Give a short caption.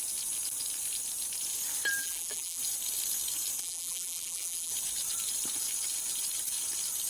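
Steady, even hiss throughout.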